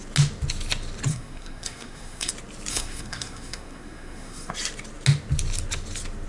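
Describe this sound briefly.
Trading card packaging being opened and handled, a Mosaic football choice box and its packs: wrappers tearing and crinkling, with cardboard and cards clicking and sliding.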